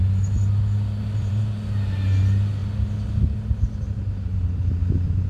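Compact crawler excavator's diesel engine idling with a steady low drone, with a few short knocks in the second half as the operator climbs into the cab.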